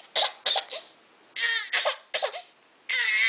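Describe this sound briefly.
Infant crying and fussing at being spoon-fed. Short, broken sobs come first.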